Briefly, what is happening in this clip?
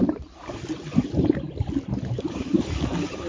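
Small waves lapping at the water's edge, with wind buffeting the microphone in an uneven low rumble.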